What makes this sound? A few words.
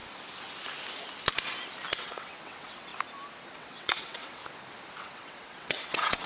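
paintball marker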